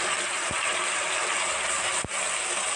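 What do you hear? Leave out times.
Sliced onions and ginger-garlic-green-chili paste sizzling in hot oil in a metal karahi.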